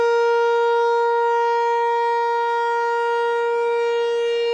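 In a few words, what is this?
warning siren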